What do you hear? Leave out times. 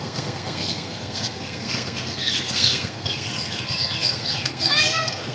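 Small birds chirping, faintly and off and on, each call a quick run of falling chirps, over a low steady hum.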